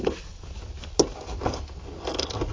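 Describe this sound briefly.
Fingers pressing, squeezing and tugging on the plastic wiring connector of a fuel pump module: small plastic clicks and scrapes, with a few sharp ticks. The connector's locking tab is being worked but has not released.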